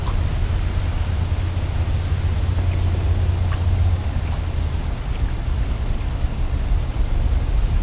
Three Pines Rd., Bear Lake, MI, USA - First Snow of Winter 2015-16
A very still Saturday afternoon. The season's first snow is lightly falling. Vehicle passes on the road beyond the house. Gentle water sounds against the north shore of Bear Lake. As heard from the top of steps leading down to water's edge. Stereo mic (Audio-Technica, AT-822), recorded via Sony MD (MZ-NF810).